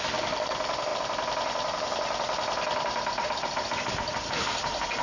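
Large scratch-built oscillating model steam engine running very slowly under steam, puffing in an even, rapid beat, with a faint steady tone underneath.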